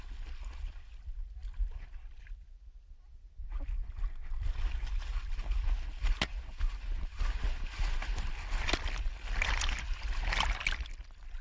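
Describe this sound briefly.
Water splashing and sloshing around a dog paddling across a river, heard close up from a camera strapped to its back, over a steady low rumble.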